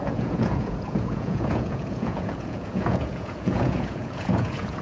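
Water rushing and splashing along a log flume channel as the log boat rides through it, a dense rumbling wash of sound with a few brief splashes.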